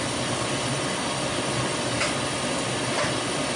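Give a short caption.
Top-loading washing machine filling, water rushing steadily into the tub as an even hiss.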